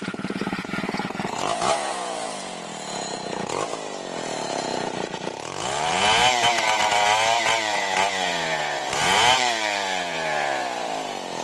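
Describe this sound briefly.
Gasoline chainsaw cutting through a matoa hardwood log.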